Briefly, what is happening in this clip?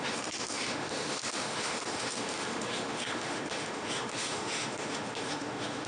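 A cat chewing and biting on a piece of seaweed: irregular small crisp clicks and crackles, over a faint steady hum.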